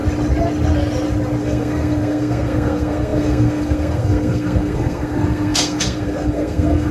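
Top-loading washing machine running with a steady hum over a low rumble, and two sharp clicks a fraction of a second apart about five and a half seconds in.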